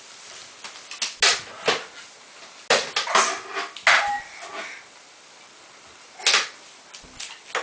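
Sharp knocks and clatters of hard plastic toys, banged and handled by a baby against a toy shelf: a cluster of hits in the first half, then a few scattered ones.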